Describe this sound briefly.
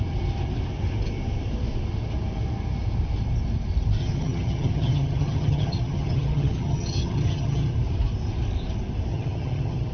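Passenger railway coaches rolling past along a station platform: a steady low rumble of wheels on rail, with scattered metallic clicks and clinks from the running gear.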